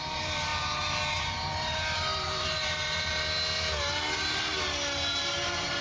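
Nitro RC helicopter's OS 55 glow engine with tuned power boost pipe running at high head speed as it lifts off and climbs, along with the whir of its rotors. The engine is tuned a little rich and fully warm. Its pitch dips briefly about four seconds in under load, then steadies.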